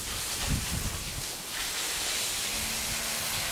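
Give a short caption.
Steady hiss of a soft-wash sprayer putting cleaning solution onto a clay tile roof.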